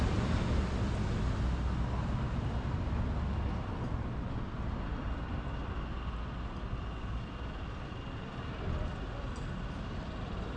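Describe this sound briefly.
Street traffic: motor vehicles passing close by over a steady low rumble.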